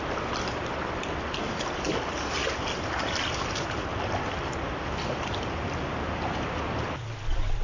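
Fast-flowing river rushing steadily, with a few short sharp sounds in the middle. A little before the end it gives way to loud wind buffeting the microphone.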